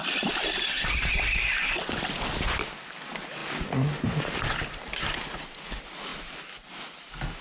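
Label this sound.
boat hatch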